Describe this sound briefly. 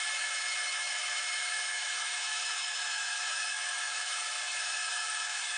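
Metal lathe running steadily under power while single-point threading a steel screw at 8 threads per inch, its spindle and gear train giving an even whine of many tones.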